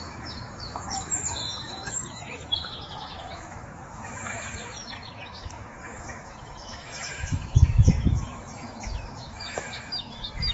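Small birds singing in quick runs of high chirps, faint against outdoor background. Low rumbles on the microphone come about seven seconds in and again near the end.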